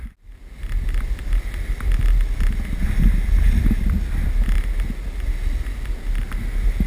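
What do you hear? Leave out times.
Wind buffeting an action camera's microphone during a downhill ski run, a low rumbling rush, with skis scraping and hissing over packed snow.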